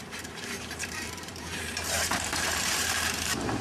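Trials bike tyres crunching over loose gravel, louder from about two seconds in, with two sharp knocks close together.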